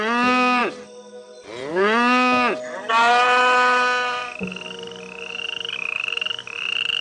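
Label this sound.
animal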